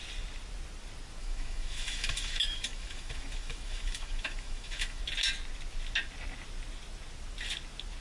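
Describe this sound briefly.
Scattered light clicks and rustling from fishing gear being handled in an ice-fishing shelter.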